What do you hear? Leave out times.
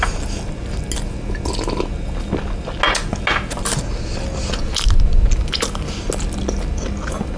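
A person biting and chewing a chicken burger close to the microphone: irregular crisp clicks and wet mouth smacks throughout.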